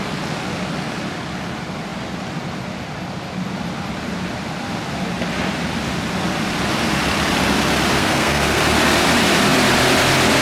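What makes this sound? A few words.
go-kart engines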